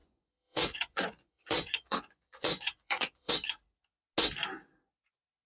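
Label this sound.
BB gun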